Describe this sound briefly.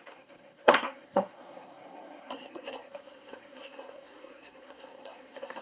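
Hard plastic fountain-set fittings and extension tube being handled and fitted together: scattered clicks and knocks.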